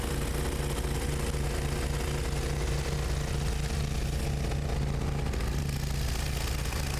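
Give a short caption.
Case 446 garden tractor engine running steadily while driving its front-mounted snowblower.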